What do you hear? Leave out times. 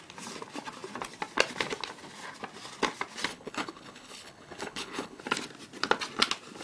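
A sheet of origami paper rustling and crackling as it is folded by hand and its creases pressed down, in irregular short crackles.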